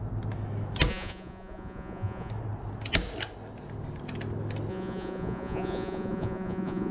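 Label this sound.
staple gun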